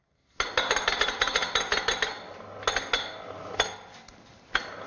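Steel hoist cable being pulled down over the pulleys and along the hoist's aluminium ladder, rattling and clinking rapidly from just under half a second in, with a few sharper metallic knocks and a faint steady low hum underneath.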